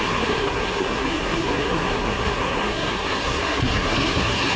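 Steady, muffled wash of wind and surf heard through a GoPro's waterproof housing, with a few low thumps from handling near the end.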